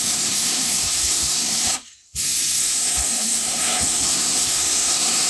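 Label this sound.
hiss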